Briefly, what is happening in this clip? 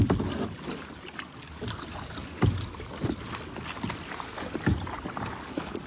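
Kayak paddling.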